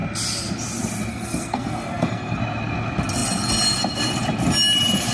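A train rolling past, getting louder, with a few sharp clicks and, from about halfway through, a high steady squeal from its wheels.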